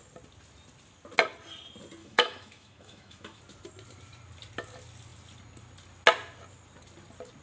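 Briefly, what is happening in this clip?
A machete chopping peeled manioc (cassava) roots on a wooden board.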